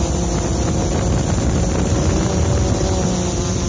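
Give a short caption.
Multirotor drone's electric motors and propellers whirring steadily, picked up by the craft's own onboard camera, with a constant high hiss over a low hum.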